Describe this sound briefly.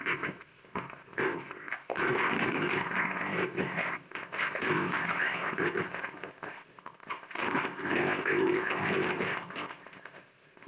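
A kitten's claws and a small ball scraping and rattling against the inside of a hard plastic basin. It comes in two long spells of scrabbling, with scattered clicks in the quieter stretch between them.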